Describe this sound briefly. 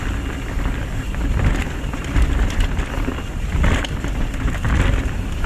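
Mountain bike riding fast down a dirt trail: tyres running over the ground and the bike rattling over bumps, with wind rumbling on the microphone.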